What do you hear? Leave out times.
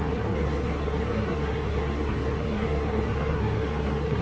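Narrowboat's engine running steadily as the boat moves along under way: a constant low drone with a steady mid-pitched hum over it, unchanging throughout.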